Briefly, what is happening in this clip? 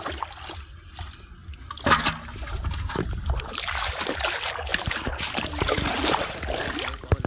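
Shallow water splashing and sloshing as a child wades through it by hand-fishing.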